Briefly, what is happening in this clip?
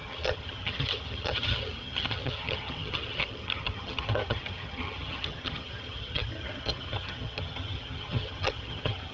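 Dry fallen leaves crackling in irregular sharp clicks as macaques shift about on them, over a faint steady high hiss.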